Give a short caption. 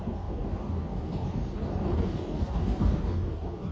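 R62A subway train running through the tunnel, heard from on board: a steady heavy rumble with wheel clatter.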